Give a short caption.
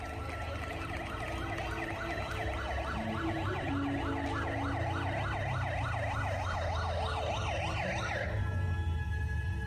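An emergency-vehicle siren in yelp mode.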